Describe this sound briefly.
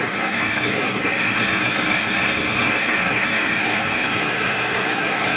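RYQ-3 turbo balancing machine running, its motor and belt drive spinning a turbocharger rotor for an unbalance measurement.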